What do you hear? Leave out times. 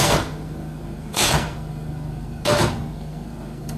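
Typewriter keys struck one at a time, about eighteen strikes.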